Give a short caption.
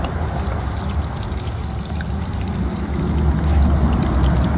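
Fish frying in hot oil in a wok.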